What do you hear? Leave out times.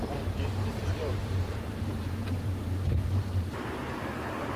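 A car engine running with a steady low rumble and faint voices.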